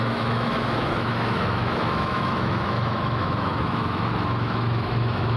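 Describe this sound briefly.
Generator engine running steadily: a loud low pulsing hum with a faint high tone above it.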